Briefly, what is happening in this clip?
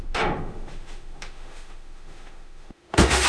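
A few sharp knocks of small objects set down on a table.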